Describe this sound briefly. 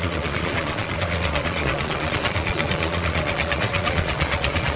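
The single-cylinder diesel engine of a công nông three-wheeled dump truck running, with fast, even firing. It swells and fades in loudness several times as it works.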